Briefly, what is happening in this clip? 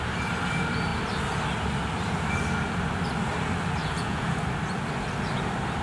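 Steady low engine drone around a railway yard, with small birds chirping over it now and then.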